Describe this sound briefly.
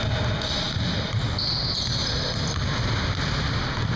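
Basketballs bouncing on a hardwood gym floor during a pickup game, many short knocks with echo from the hall, mixed with players' voices.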